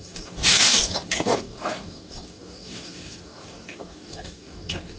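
Bathroom sink being wiped down by hand: one short hiss about a second in, then faint small clicks and rubbing.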